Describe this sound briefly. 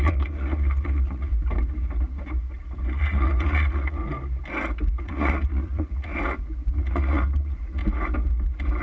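Wind buffeting the microphone of a camera on the deck of a heeled sailboat under way, with water rushing along the hull. Scattered sharp clicks and knocks from the deck gear come through it.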